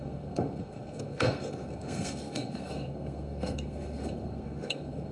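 Metal toilet-partition gravity hinge handled and set down on a hard surface: a few sharp metal knocks and clinks, the loudest about one and a half seconds in, some with a light ring.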